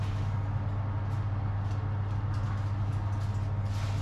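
Steady low electrical hum, with faint rustling and light knocks of a foil-lined roasting tray being handled at the oven, growing a little near the end.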